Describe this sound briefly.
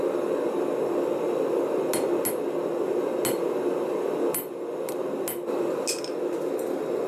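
Hammer blows ringing on hot steel over a railroad-track anvil.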